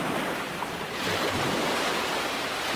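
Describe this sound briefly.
Ocean surf.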